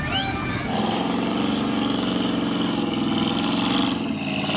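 Lifted pickup mud truck's engine revving hard, coming in about a second in and holding loud for about four seconds before dropping away near the end.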